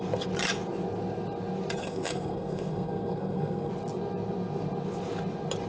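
Pencil and steel square handled on paper over a wooden table: a short scrape about half a second in, a sharp click a little later, and a faint tick near the end, over a steady low hum.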